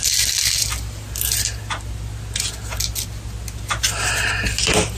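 Loose sequins being poured onto a glued patch of a scrapbook page, giving a faint patter and rustle in short spells. There is a single sharp tap near the end.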